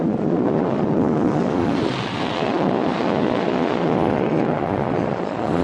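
Steady rush of wind buffeting the microphone of a camera flying with a powered paraglider.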